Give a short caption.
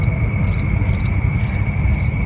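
Night insects.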